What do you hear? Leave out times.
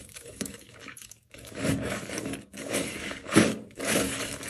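Hands crushing and squeezing a waterlogged, mushy bar of soap, a dense crackling as the soft soap crumbles and breaks apart.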